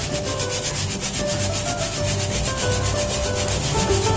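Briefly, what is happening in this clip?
Flour-dusted beef liver cubes shaken in a plastic colander, rustling in a rapid, even rhythm as the loose flour is sifted off.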